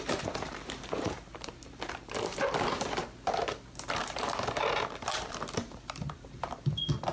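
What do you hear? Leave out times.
Cardboard and plastic toy packaging being handled and opened by hand: irregular crinkling, rustling and tearing, with scattered knocks and clicks.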